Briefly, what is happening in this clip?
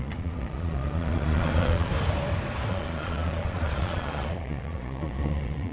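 Class 331 and Class 397 electric multiple-unit trains at a station.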